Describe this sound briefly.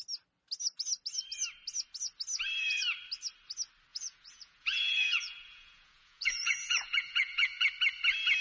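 Hawk calls on a bird-scaring recording.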